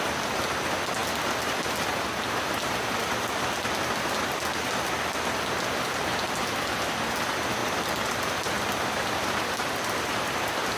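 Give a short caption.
Heavy rain falling steadily: an even hiss with scattered sharp ticks of single drops.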